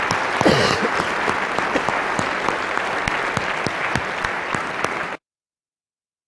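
Audience applauding, many hands clapping at once, cutting off abruptly about four and a half seconds in.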